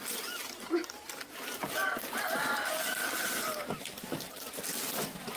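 Chickens clucking, with a longer drawn-out call about two seconds in and a few short high peeps, over bursts of rustling.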